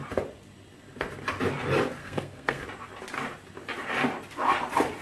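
Crivit open-face motorcycle helmet being handled and turned in the hands: scattered light clicks, knocks and rubbing of its hard shell and clear visor.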